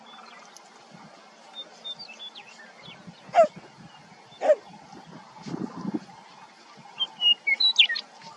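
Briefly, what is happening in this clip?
Birds chirping.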